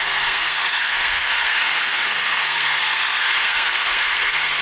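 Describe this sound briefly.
Angle grinder with an abrasive disc running against the metal ferrule of a knife handle, a steady high hiss.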